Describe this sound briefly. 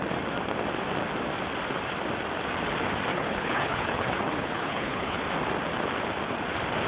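Wind rushing over the microphone of a paraglider's camera in flight: a steady, loud hiss of air noise.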